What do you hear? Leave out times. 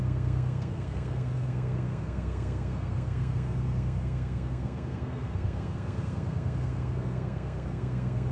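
A boat's engine running with a steady low drone.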